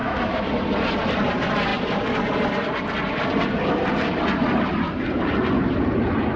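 Aircraft engine droning steadily, its pitch wavering slowly.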